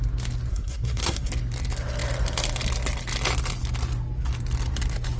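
Clear plastic bag crinkling and crackling as it is pulled open by hand, with many small irregular crackles.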